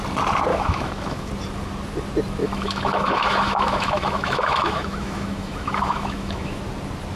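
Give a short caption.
A hooked bass fighting at the surface next to a fishing boat.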